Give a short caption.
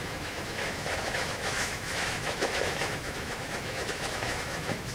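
Shaving brush swirling wet lather over the face: a soft, irregular scratchy swishing of bristles against the skin.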